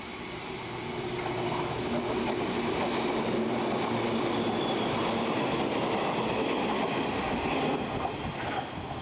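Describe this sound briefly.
The 413-series electric multiple unit of the 'Ichimansanzenshaku Monogatari' sightseeing train running along the station track.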